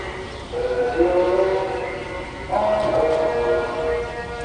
Fanshucuo, Shuilin Township - The sound of the small village radio
The sound of the small village radio, Fish Cargo Market Radio
Zoom H2n MS +XY
Shuilin Township, 雲151鄉道, January 2017